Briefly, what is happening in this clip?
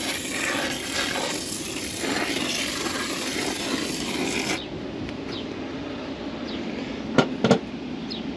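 Garden hose spray nozzle on its jet setting, shooting water up into soffit vents: a steady hiss of spray and splashing.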